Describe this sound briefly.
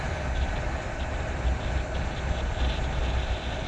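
Harley-Davidson LiveWire electric motorcycle riding at speed: a steady high whine from its electric drive over heavy wind buffeting.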